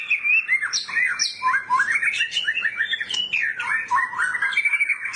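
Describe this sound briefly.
White-rumped shama (murai batu, long-tailed Medan type) singing almost nonstop.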